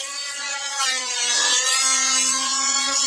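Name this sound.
buzz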